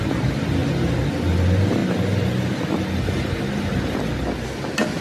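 A low, steady motor hum with a wavering pitch, joined near the end by two sharp metallic clicks.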